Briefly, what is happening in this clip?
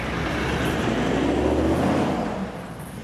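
Toyota LandCruiser 4WDs driving past one after another on a sandy dirt track, engines pulling with tyres rolling over the sand.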